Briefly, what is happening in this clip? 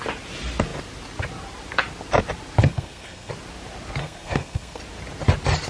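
Irregular knocks, taps and bumps, a dozen or so, from a camera being handled and repositioned behind a bedside lamp.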